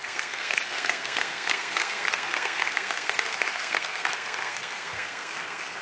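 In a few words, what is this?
crowd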